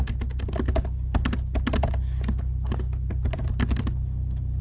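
Typing on a computer keyboard: quick, irregular keystrokes, several a second, over a steady low hum.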